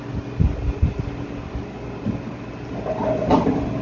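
Close-miked eating sounds as food is handled with fingers and a spoon in a plastic bowl: a few low thuds in the first second or so, then a short scraping rustle about three and a half seconds in, over a steady fan hum.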